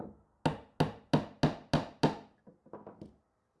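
Hammer driving a small flat-headed nail into the wooden side bar of a beehive frame: a quick run of sharp strikes, about three a second, then a few lighter taps near the end as the nail is left about three-quarters of the way in.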